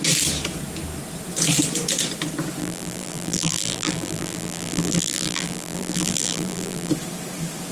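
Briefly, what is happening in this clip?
Kitchen knife chopping celery on a plastic cutting board.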